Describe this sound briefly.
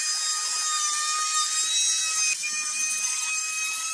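Electric router with an edge guide running at full speed and cutting a groove into a pine panel: a steady high-pitched whine with the hiss of the cut, which jumps abruptly a few times.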